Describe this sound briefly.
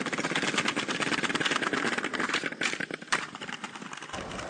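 Skateboard wheels rolling, broken by many sharp clacks of the board hitting the ground, across several spliced clips whose sound changes abruptly.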